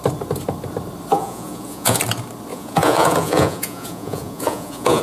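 Kitchen handling noise: spice and seasoning containers being picked up and set down on the counter, scattered sharp knocks and clicks with a small cluster about three seconds in.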